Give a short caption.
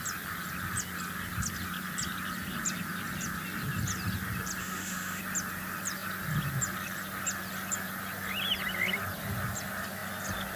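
Outdoor wildlife ambience with birds calling.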